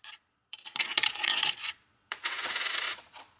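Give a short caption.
Coins fed into a JY-922 coin acceptor, clattering and rattling as they drop through its coin path. The clatter comes in bursts.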